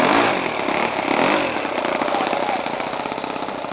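Small engine of a radio-controlled model P-51 Mustang running on the ground as the plane taxis. Its revs rise and fall twice in the first couple of seconds, then hold steady.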